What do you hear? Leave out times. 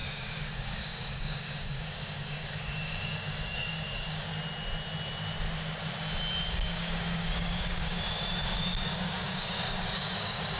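Rolls-Royce Spey turbofan of a Hawker Siddeley Nimrod MR2 spooling up, heard close to its intake: a steady low rumble under a high-pitched whine that climbs slowly and gets louder.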